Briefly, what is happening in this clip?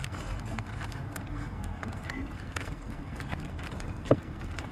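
Thin white wrapping paper being folded and creased around a parcel by hand: soft crinkling and rustling.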